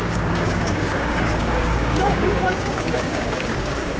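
Footsteps of a group of people walking on stone paving, with faint voices and a steady low rumble behind.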